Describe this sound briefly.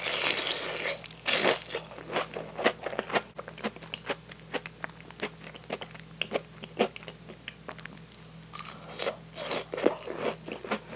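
Close-miked eating sounds: steady chewing with many small wet mouth clicks, and three louder spells of biting and chewing. The later two fall as she bites into a breaded crab cream croquette.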